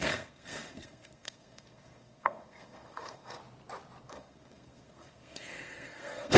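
Small hand router plane shaving wood from the floor of a butt-hinge mortise in pine: a few short scraping cuts and small clicks, then a longer scrape near the end that finishes in a sharp knock, the loudest sound.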